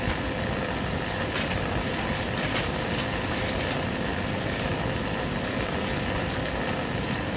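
Steady hiss and low rumble of background recording noise with a faint steady hum, and a few soft, faint rustles.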